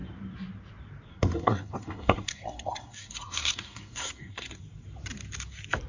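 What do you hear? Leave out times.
Sharp knocks of a knife chopping through a raw chicken on a wooden board.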